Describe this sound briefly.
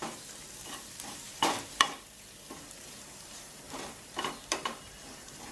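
Chopped onions and spice powders frying in a nonstick pan, with a steady faint sizzle under them. A metal spatula stirs them, scraping and clacking against the pan in irregular strokes.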